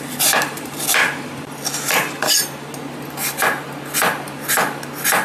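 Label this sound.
tap water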